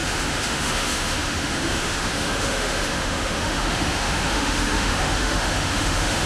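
Steady road traffic and street noise, with a faint steady hum under it.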